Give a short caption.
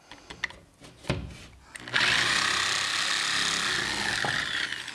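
Corded power tool cutting cement backer board: a short run that winds down.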